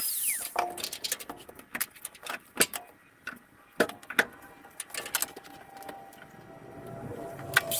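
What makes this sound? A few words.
power tool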